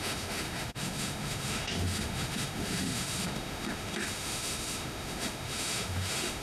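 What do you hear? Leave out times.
Pencil scratching on a sheet of card as a curve is drawn through marked points, with hands rubbing over the card and a few light clicks.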